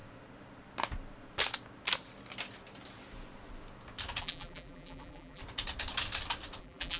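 Typing on a computer keyboard: a few scattered keystrokes, then a quicker irregular run of key clicks from about halfway in. Faint.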